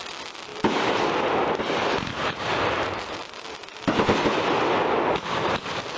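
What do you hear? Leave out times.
Aerial fireworks going off in rapid succession, shells bursting overhead amid dense crackling, with a few short lulls between volleys.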